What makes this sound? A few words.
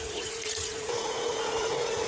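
bird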